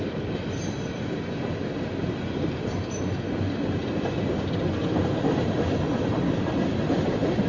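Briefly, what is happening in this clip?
Empty coal hopper cars of a freight train rolling past.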